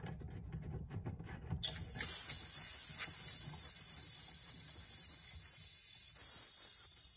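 Pressurised gas hissing steadily from a wall medical-gas outlet as a flow meter's threaded DISS fitting is screwed onto it. The hiss starts with a sharp click about two seconds in and falls away near the end, after a couple of seconds of faint metallic clicking from the fitting being turned.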